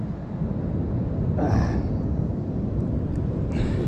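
Steady low rumble of wind buffeting the microphone, with ocean surf washing behind it. A brief, short sound breaks through just before halfway.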